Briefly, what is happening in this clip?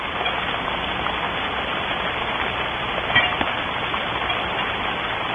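Steady rain falling, a dense even patter with now and then a single louder drip.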